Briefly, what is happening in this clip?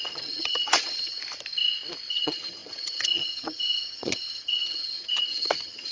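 Night insects calling steadily.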